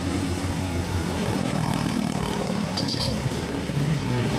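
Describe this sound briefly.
Road traffic close by: engines of vans and motorcycles running, their hum rising and falling as they pass.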